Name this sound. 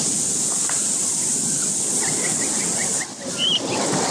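wind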